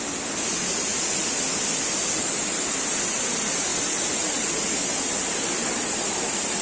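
Steady rush of river water flowing through a narrow limestone canyon, an even noise with no breaks.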